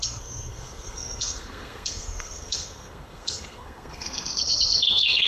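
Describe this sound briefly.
A bird singing.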